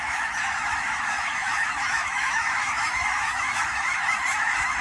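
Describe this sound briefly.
A large flock of Canada geese honking, countless overlapping calls merging into one steady, unbroken chorus.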